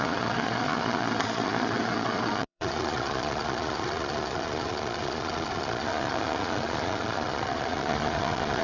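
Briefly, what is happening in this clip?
Rebuilt GAZ-63 truck's engine running steadily at idle.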